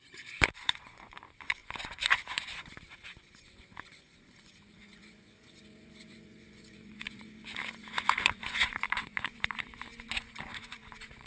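Scuffing, knocks and rustling from a camera being carried and handled as its wearer walks across grass, with a low steady hum beneath in the second half. The handling is busiest from about one and a half seconds in and again from about seven and a half seconds in.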